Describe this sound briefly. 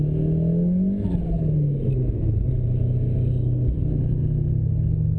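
Ford Sierra Cosworth's turbocharged 2.0-litre four-cylinder engine heard from inside the cabin, pulling hard on track.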